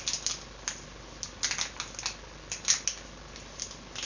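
Light, irregular clicks and rustles of hands handling small items on a wooden table while picking up a sachet of yeast.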